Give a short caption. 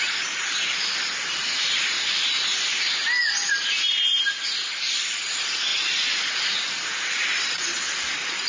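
Many birds chirping and calling at once, with short high calls overlapping over a steady hiss. A few louder calls stand out.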